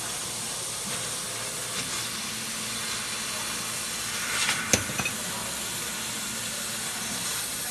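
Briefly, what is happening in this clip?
2200 W fiber laser cutting machine cutting steel sheet: a steady hiss from the cutting head as it burns through the plate.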